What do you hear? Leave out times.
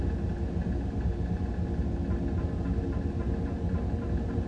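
Dark ambient drone of a clattering machine: a steady, low machine hum with a fast flickering rattle in the low end and several held tones above it, unchanging throughout.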